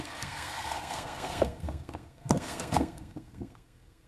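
Cardboard slipcover being slid off a Blu-ray box set: a soft scraping of cardboard on cardboard for about a second and a half, then a few light knocks as the box is handled and set down on a wooden table.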